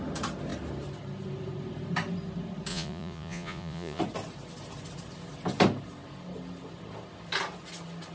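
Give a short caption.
Irregular knocks and clacks of plastic jugs and cups being picked up, set down and handled on a workbench while epoxy resin and hardener are readied, over a low steady hum.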